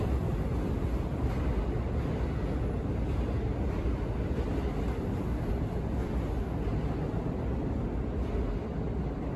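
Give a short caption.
New York City Subway train running through the station at speed.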